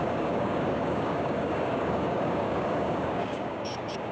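Steady in-flight cabin noise inside a KC-135 tanker, the hum of engines and airflow heard from the boom operator's station. Two short high beeps come about three and a half seconds in.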